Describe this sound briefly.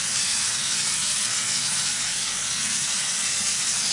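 Thick beef steaks searing in melted butter in a cast-iron skillet.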